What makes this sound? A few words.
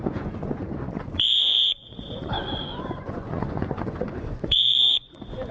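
whistle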